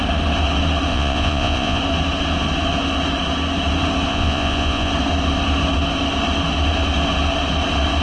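Motorcycle engine running at a steady cruise with wind and road noise, holding an even pitch with no revving or gear changes.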